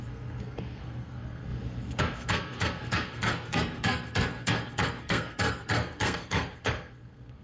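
A hammer striking a short steel 1/4-inch socket extension used as a drift, about sixteen quick, evenly paced blows at roughly three a second starting about one and a half seconds in. It is driving a stuck handlebar clamp bushing out of a 1968 Triumph T120R's top triple clamp, and the bushing comes free.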